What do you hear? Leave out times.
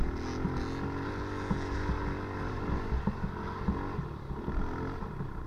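Dirt bike engine ridden on a motocross track, heard from on board, its pitch rising and falling with the throttle, with several sharp thumps along the way.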